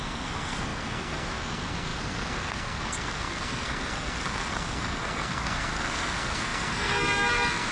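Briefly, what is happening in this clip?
Heavy rain and city traffic on wet streets.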